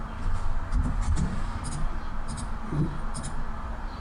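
Light, scattered clicks of a computer keyboard and mouse, about half a dozen keystrokes and clicks spread over a few seconds.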